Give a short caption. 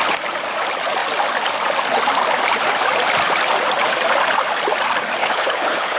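Shallow creek running over pebbles and gravel: a steady rush and trickle of water.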